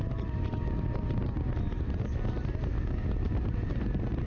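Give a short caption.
Motorcycle riding on the road, its engine running steadily under heavy wind rush on the rider's microphone.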